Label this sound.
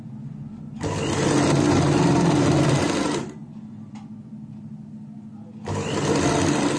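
sewing machine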